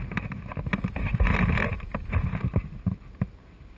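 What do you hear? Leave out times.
Footsteps and brushing through dry scrub on rocky ground, with a low rumbling of wind on the microphone.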